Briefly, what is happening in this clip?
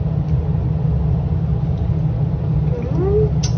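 A steady low hum.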